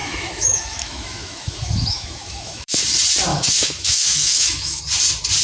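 Small birds chirping faintly. About two and a half seconds in, a louder run of repeated scratchy rubbing noises takes over.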